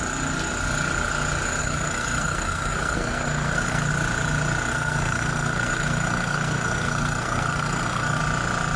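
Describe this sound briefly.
Portable refrigerant recovery machine running.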